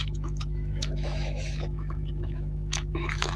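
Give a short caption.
Close-up chewing and crunching of spicy fried rohu fish and rice, with many sharp wet mouth clicks and short crunches, over a steady low electrical hum.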